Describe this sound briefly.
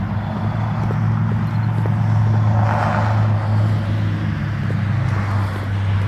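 Road traffic: a steady low engine hum.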